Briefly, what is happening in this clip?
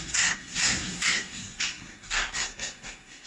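Facade roller on a telescopic pole rolling thinned joint compound over drywall ceiling joints: a sticky, crackling hiss with each pass, repeated in quick strokes with short pauses.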